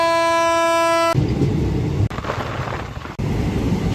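Electric locomotive's horn sounding one steady note for over a second, stopping abruptly, followed by the low rumble and rattle of a train running on the rails, heard from aboard the moving train, with a couple of sudden breaks.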